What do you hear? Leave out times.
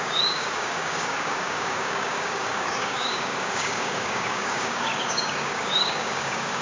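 Honey bees from an opened hive buzzing steadily, with a few short high chirps over the buzz.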